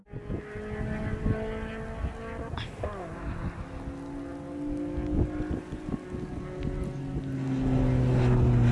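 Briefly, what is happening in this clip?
Opel Astra race car engine revving hard, its pitch rising and falling with each lift-off and gear change.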